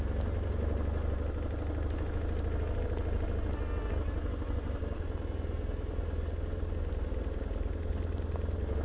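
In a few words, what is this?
motorcycle engine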